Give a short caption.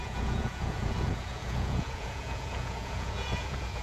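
Auto-rickshaw engine running as it drives along a highway, a steady low drone with road noise.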